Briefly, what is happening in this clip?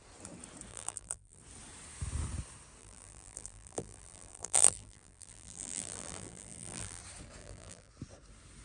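Irregular scraping and rustling handling noises.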